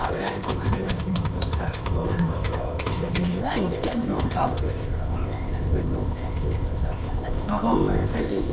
dkfrf @ mittenmang
30.05.2008: dkfrf / das kleine field recording festival @ mittenmang, corner friedel-/lenaustr. relaxed atmoshpere before the concert, funny sounds. performances by Alessandro Bosetti, Soichiro Mitsuya, Michael Northam, Ben Owen
Berlin